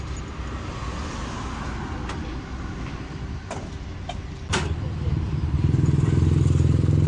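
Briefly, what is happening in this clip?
Steady roadside traffic, with scattered sharp clinks of aluminium woks, lids and utensils being handled.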